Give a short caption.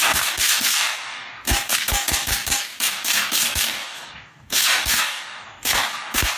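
Suppressed FN PS90 with a 10-inch barrel and an Innovative Arms Sheppard suppressor, firing 5.7×28mm rounds semi-automatically. Dozens of sharp shots come in strings, each trailing off briefly.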